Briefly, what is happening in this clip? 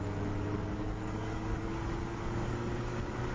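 Motorcycle engine heard from the saddle under heavy wind rush, pulling up through the gears.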